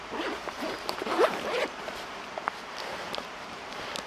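Zip of a nylon EDC pouch pulled open in several quick strokes over the first two seconds, followed by light ticks and rustles as the pouch is opened out.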